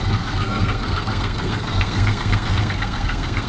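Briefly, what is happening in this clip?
Diesel engine of a vintage city bus running steadily at low revs as the bus manoeuvres.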